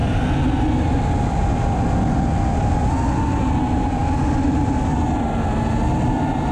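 FPV racing quadcopter's brushless motors and propellers whining at a fairly steady throttle, heard from the onboard camera over a dense rush of wind noise.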